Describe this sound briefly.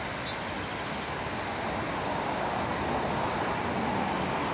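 Steady road traffic, cars passing on a busy riverside drive, the noise gently swelling and easing as vehicles come and go.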